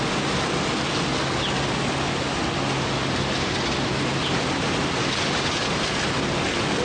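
Steady outdoor ambient hiss with a faint low hum underneath that stops near the end.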